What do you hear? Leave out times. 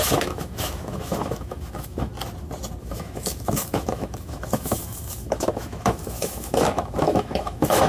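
Cardboard Hot Wheels Track Builder box being handled and opened on a wooden table.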